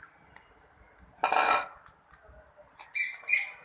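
A folded paper slip rustles for about half a second as it is drawn from a plastic bowl and opened. About three seconds in come three quick, high chirps, one after another.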